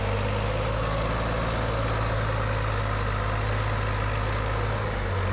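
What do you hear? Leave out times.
Sonalika tractor's diesel engine running steadily while it pulls a trolley loaded with earth.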